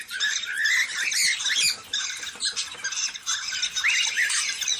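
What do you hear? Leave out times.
Many cage birds, cockatiels among them, chattering and squawking without pause.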